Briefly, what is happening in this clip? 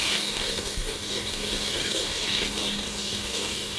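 Garden hose spray nozzle jetting a steady stream of water that splashes onto bare soil, with a steady low hum underneath.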